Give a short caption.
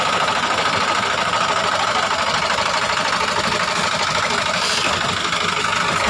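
Dump truck engine idling steadily.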